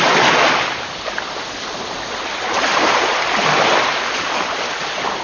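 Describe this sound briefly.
Coloured pencil shading on paper.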